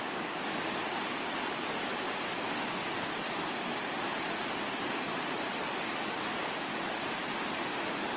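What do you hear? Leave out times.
Water pouring over a concrete dam spillway and churning in the pool below: a loud, steady rush of falling and tumbling water.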